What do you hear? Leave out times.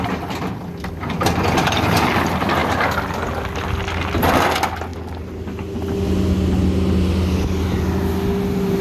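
Tata Hitachi Zaxis 220LC crawler excavator at work.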